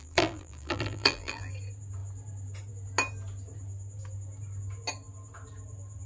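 Metal fork clinking and scraping against a ceramic bowl while tossing a cucumber salad: a few sharp clinks, the loudest about half a second in and again shortly after, with lighter taps later.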